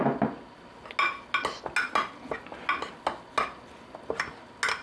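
Metal spoon stirring an herb and olive-oil paste in a small ceramic bowl, clinking against the bowl's sides in a string of sharp clinks. A louder knock comes at the very start.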